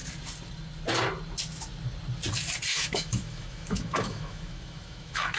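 Hands unplugging and handling plastic wiring connectors on a generator's alternator end: a string of sharp clicks and knocks, the loudest about a second in, over a steady low hum.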